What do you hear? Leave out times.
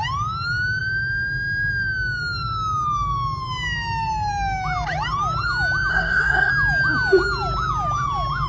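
Police-style siren.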